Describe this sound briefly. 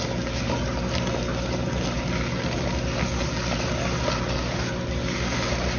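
Steady rush of running tap water, with a low steady hum underneath.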